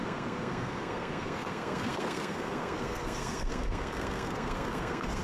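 Mountain river water rushing over rocks, a steady wash, with two brief low thumps about three and a half seconds in.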